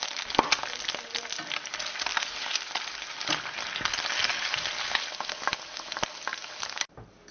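Eggs frying in oil in a cast-iron skillet: a steady sizzle dotted with sharp pops, cutting off suddenly about seven seconds in.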